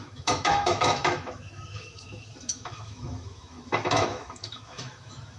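Cumin seeds crackling in hot oil in a pressure cooker, tempering: a quick run of sharp pops about half a second in, a single pop near the middle and another short burst about four seconds in.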